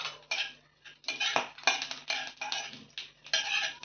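Metal spatula scraping and clinking against a stainless steel kadai in irregular strokes, as whole spices are stirred in hot oil.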